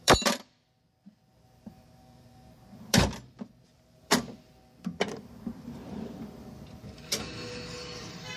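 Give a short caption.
Steel drawers of a Snap-on KRL1003 roll-cab toolbox being slid open and shut on their runners. There are sharp metal clunks and knocks as drawers close and their contents shift, with two longer sliding rushes.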